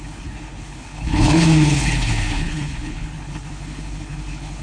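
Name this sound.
car exhaust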